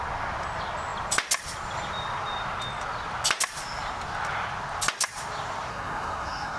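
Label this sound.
nail gun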